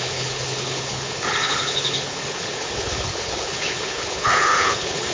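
A crow caws twice, once about a second in and again, louder, near the end, over the faint steady ripple of a spring-fed stream.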